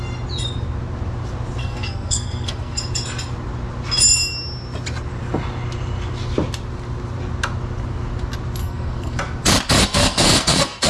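Air ratchet run in short trigger bursts, about seven quick ones and then two longer ones near the end, backing out an engine mount bolt. Before it come a few short ringing metallic clicks over a steady low hum.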